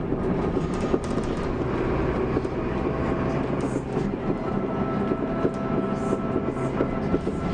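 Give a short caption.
Interior of a Transbus Trident double-decker bus under way, with steady engine and road noise and a drivetrain whine. The whine rises in pitch.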